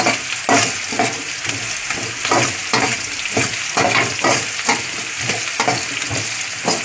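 Sliced onions sizzling in hot oil in a metal wok, frying until they turn reddish. A metal spatula stirs them, scraping and clinking against the pan several times a second over the steady hiss.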